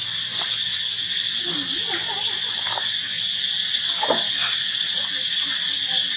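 Steady high insect drone, with a few short wavering squeaks from the macaques about one and a half to two and a half seconds in and one sharper, louder squeak about four seconds in.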